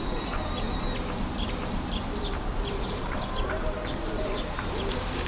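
Outdoor ambience: a continual chorus of short, high chirps, several a second, over a low background hum.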